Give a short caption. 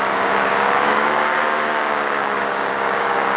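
Paramotor engine and propeller running steadily close by, heard from the pilot's seat during low flight.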